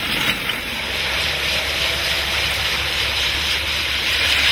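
Heavy track-construction machinery running: a steady diesel engine drone under a rushing noise that grows louder near the end, with a couple of light clicks early on.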